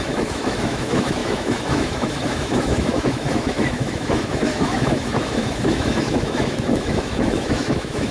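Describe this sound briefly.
Steam-hauled train running, heard from an open-air car right behind 2-6-6-2 articulated steam locomotive 1309: a steady rumble of wheels on the rails with frequent irregular clacks.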